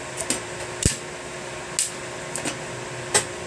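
Stick-welding rod touched and scratched against a steel motorcycle hub, giving a handful of short, irregular snaps of arc striking that never settle into a steady arc, over the steady hum of a portable welding machine. The rod keeps sticking and spluttering, which is typical of a beginner failing to strike and hold an arc.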